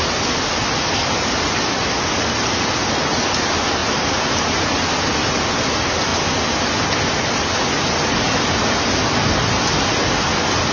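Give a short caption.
Heavy rain falling steadily, a dense even hiss of downpour with no breaks or thunderclaps.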